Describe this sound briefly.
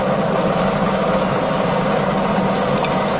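Chopsticks picking rice from a bowl and a mouthful being chewed, with a few faint light clicks, over a steady low hum.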